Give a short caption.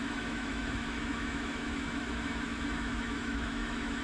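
Hot-air rework station's blower running steadily: an even rush of air over a low, constant fan hum.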